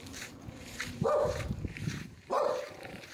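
A dog barking twice, two short barks a little over a second apart.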